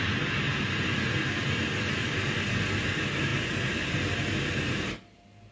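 Steady rumbling noise with a hiss over it: a space 'sound' recording presented as the sound of an unknown moon of Jupiter. It cuts off suddenly a little after four and a half seconds in.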